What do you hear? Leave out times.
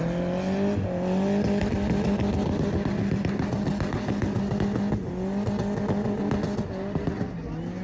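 Chevette with a Volkswagen AP 1.8 engine doing burnouts and donuts.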